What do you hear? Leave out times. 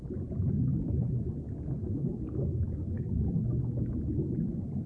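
Muffled, low rumbling water noise of a stream heard by a submerged camera, steady throughout.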